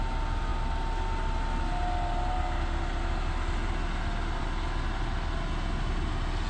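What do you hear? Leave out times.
Diesel engine of a Caterpillar single-drum roller compactor running steadily as the machine rolls across a packed coal base.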